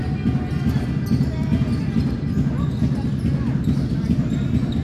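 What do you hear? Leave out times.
Basketball game in a reverberant gym: the ball bouncing on the wooden court, sneakers squeaking, and players and spectators calling out.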